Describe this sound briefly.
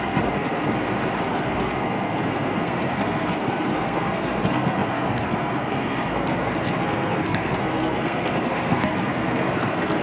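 Steady in-cab running noise of a semi truck on the move: the diesel engine's steady hum under the hiss of tyres on wet pavement.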